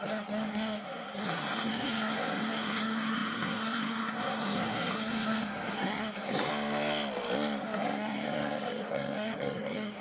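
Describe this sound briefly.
Beta 50cc two-stroke minitrial motorcycle engine, revved up and down over and over as it is ridden.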